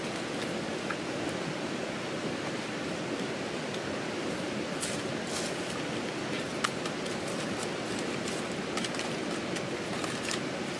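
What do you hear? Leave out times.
Steady rushing noise throughout.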